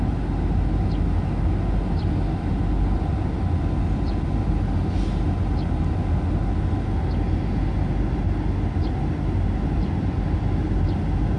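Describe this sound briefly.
Steady low outdoor rumble with a faint steady hum, and scattered faint short clicks throughout.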